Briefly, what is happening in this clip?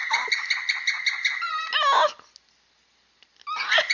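Cockatiel singing: quick runs of short repeated chirps over a steady whistled note.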